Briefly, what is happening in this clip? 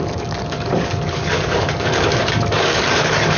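Chili of ground beef, beans and tomatoes with a little butter simmering in a skillet on a gas burner.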